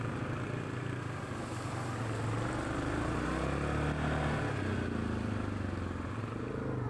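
ATV engine running under way, its note rising and falling with the throttle and growing louder near the end.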